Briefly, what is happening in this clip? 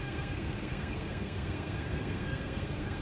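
Cockpit noise of a C-17 Globemaster on the ground, its four Pratt & Whitney F117 turbofans running at low power: a steady rush with a few faint, steady whining tones over it.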